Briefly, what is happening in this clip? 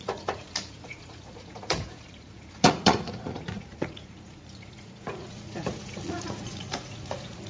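Oil frying faintly in a pan on a gas stove over a steady hum, with a few sharp clinks of utensils.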